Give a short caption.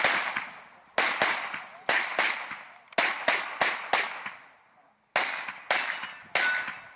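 Handgun fired in rapid strings of shots, many in quick pairs.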